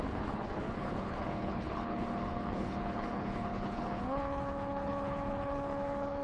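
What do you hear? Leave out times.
Kawasaki Ninja H2's supercharged inline-four running at steady highway speed under heavy wind rush.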